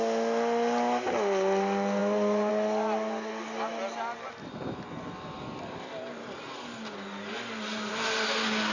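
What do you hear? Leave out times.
Racing hatchback's engine held at high revs as it climbs a hill-climb course, a steady high engine note.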